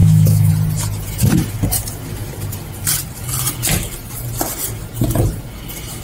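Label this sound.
banana pieces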